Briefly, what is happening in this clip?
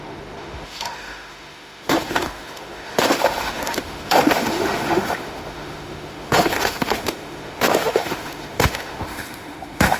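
Axe striking the ice of a frozen pond.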